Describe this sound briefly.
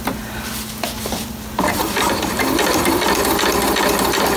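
Janome sewing machine running a basting stitch through zipper tape and hoodie fabric: a rapid, even ticking of the needle over the motor's hum.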